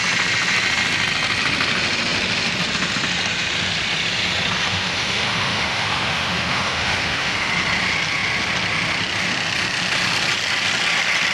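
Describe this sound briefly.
Battery-powered TOMY Trackmaster toy trains running around plastic track: a steady whir of small geared motors and wheels rolling on the track.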